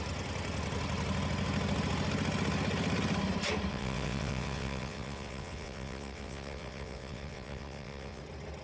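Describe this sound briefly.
Ford 1710 compact tractor's 26 hp Shibaura diesel running as the tractor drives off.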